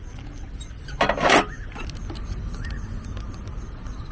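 Camping kettle set down on a metal folding table: a short clatter of two quick knocks about one and a half seconds in, over a faint outdoor background.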